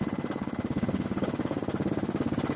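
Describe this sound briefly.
Aircraft noise heard from on board: a steady engine drone with a fast, even pulsing beat.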